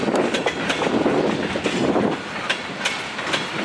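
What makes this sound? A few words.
freight train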